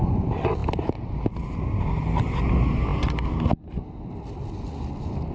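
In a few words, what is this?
street traffic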